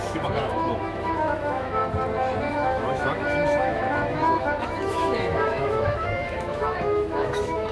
Draußen im Museumscafé gesessen. Ein Akkordeon spielt, Stimmen, Geschirr.
Sat outside in the museum café. An accordion plays, voices, dishes.
Cologne, Germany